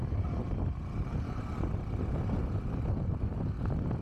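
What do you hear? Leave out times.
Motorcycle riding at road speed: a steady low rumble of engine and wind noise.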